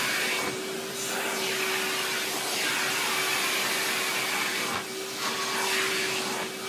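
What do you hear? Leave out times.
Henry vacuum cleaner switched on, its motor spinning up with a quickly climbing whine.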